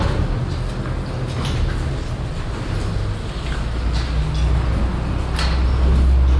Bastendorf, Tandel, Luxemburg - Bastendorf, cowshed
In einem größeren Kuhstall. Die Klänge der Kühe, die sich in ihren Boxen bewegen ihr Muhen und das metallische Rasseln der Verschläge. Gegen Ende das läuten der Kirchglocke.
Inside a bigger cowshed. The sounds of cows moving inside their boxes, the rattling of the metal dens and their mooing. At the end the bell from the church.